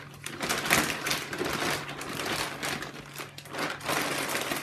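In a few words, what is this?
plastic bag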